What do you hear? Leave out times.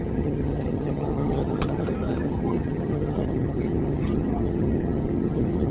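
Steady cabin rumble of an Airbus A320-family jet airliner taxiing on the ground, its engines at low thrust, with a few faint steady tones in the noise. Passengers' voices murmur faintly beneath it.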